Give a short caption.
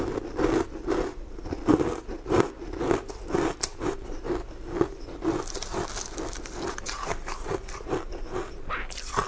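Close-miked biting and chewing of a crunchy, crumbly food: many irregular sharp crunches in quick succession, over wet chewing sounds.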